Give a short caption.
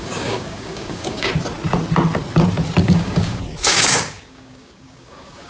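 Pine strips being shifted and slid on a wooden workbench, with a few sharp shots from a pneumatic nail gun fastening the corners of a triangular frame.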